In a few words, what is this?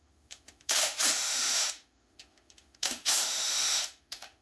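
power drill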